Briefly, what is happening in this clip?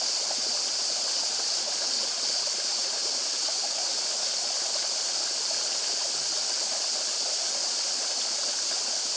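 Shallow stream running over rocks, a steady rush of water, under a constant high buzz of summer insects.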